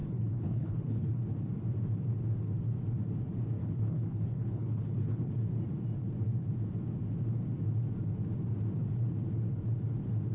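Steady low rumble of jet engines and rushing air inside the cabin of an Airbus A330-200 climbing out after takeoff.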